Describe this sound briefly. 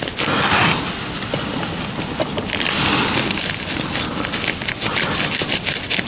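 Clear plastic zip-lock bag crinkling and rustling in the hands as ground coffee is tipped out of it into a filter. There are many small irregular crackles.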